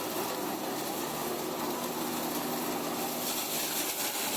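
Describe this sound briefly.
Electric hammer mill grinder running under load as it grinds whole ears of dried corn: a loud, steady machine noise.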